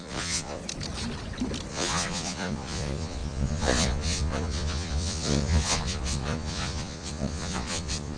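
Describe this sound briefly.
Single-blade paddle strokes in the water beside a canoe: irregular splashes and drips, with water moving along the hull.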